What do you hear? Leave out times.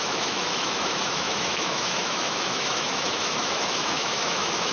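Heavy rain falling steadily: an even, unbroken hiss with a few faint sharper drop ticks here and there.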